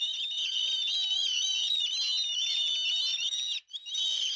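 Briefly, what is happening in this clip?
A flock of gulls calling: shrill, overlapping cries with two short breaks.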